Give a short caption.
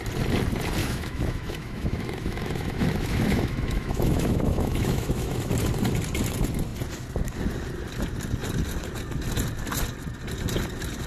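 Ride on a small open handlebar-steered passenger vehicle along a rough village lane.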